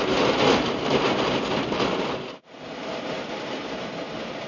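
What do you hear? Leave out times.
Steady rain falling, an even hiss with no distinct drops or rhythm.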